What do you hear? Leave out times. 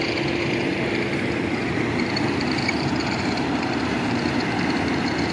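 Heavy factory machinery running steadily: a constant mechanical drone with a low, unchanging hum.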